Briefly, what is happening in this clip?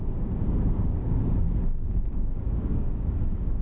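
Steady in-cabin noise of an Audi A6 2.8 V6 petrol car cruising: low engine and tyre drone with wind rushing past.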